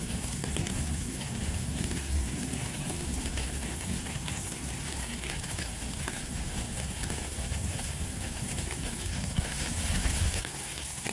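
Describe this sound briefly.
Steady rain hissing and pattering, with scattered individual drops ticking.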